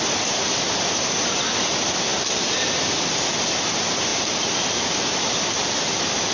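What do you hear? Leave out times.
A steady rushing noise that holds at one level throughout, with a few faint clicks now and then.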